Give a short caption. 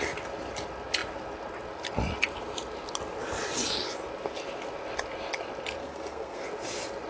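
Eating sounds from skewered fish cake soup: short chewing and wet noises and light clicks scattered over a steady background hum.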